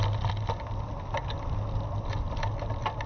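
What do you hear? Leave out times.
Steady low rumble of a mountain bike riding downhill on a dirt road, picked up by a handlebar-mounted camera: wind on the microphone and the knobby tyre rolling over the dirt, with frequent rattles and clicks.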